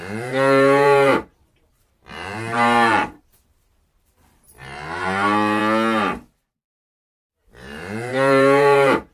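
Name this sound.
cow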